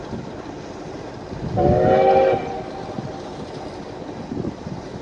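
Steam locomotive sounding one short whistle blast, a chord of several tones, about two seconds in, over a steady low rumble from the approaching train.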